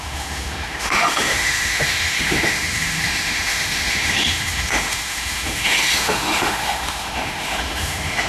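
Steel spoon stirring chicken pieces through a thick green chilli masala in an aluminium pan: wet scraping and squelching, with a few sharp clinks of the spoon against the pan, over a faint frying sizzle.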